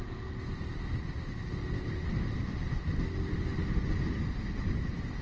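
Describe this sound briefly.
Kawasaki Rouser 180 single-cylinder motorcycle engine running under way.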